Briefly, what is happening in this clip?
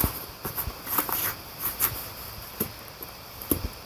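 English cream golden retriever chewing and tearing the thin cardboard of an empty Kleenex tissue box: faint, irregular crackles and crunches.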